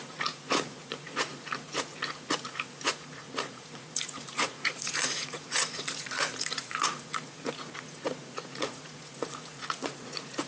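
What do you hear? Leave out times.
Close-up eating sounds: a person biting and chewing raw shrimp with fresh bitter gourd, a steady run of sharp, crisp crunches.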